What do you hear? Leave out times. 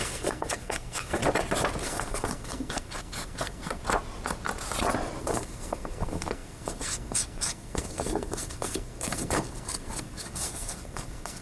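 Ink blending tool rubbed in many short, scratchy strokes along the edges of a paper envelope, with light paper rustling as the envelope is handled.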